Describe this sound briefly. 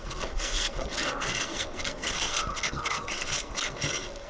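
Large knife blade scraping flakes off a ball of jaggery into a wooden bowl: a quick, continuous run of short scraping strokes.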